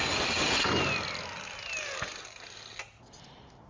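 Angle grinder with a cut-off wheel cutting through the steel of a car's front roof pillar for about the first second. It then lets off and winds down with a falling whine, fading to near quiet near the end.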